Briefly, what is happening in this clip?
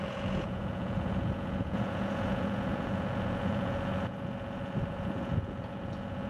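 Takeuchi compact excavator's diesel engine running, uneven as the machine works.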